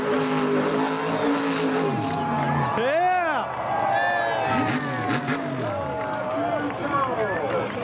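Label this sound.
monster truck engine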